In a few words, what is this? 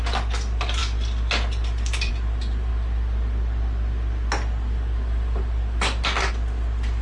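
kitchen utensils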